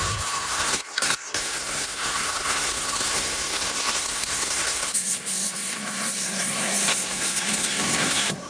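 Dedra 1900W electric pressure washer's water jet blasting heavy, years-old grime off a metal box: a steady hiss, broken twice briefly about a second in. A steady low hum joins past the middle, and the spray stops near the end.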